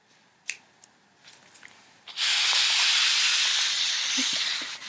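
A steady hiss that starts suddenly a little over two seconds in and fades away near the end, after a faint click.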